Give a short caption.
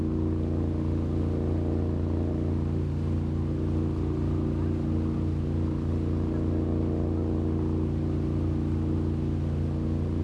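Tour boat's engine running at a steady speed: a constant low drone of evenly spaced tones that holds the same pitch and loudness throughout.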